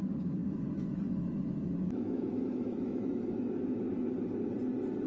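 A loud, steady engine or motor running continuously, its tone shifting slightly about two seconds in.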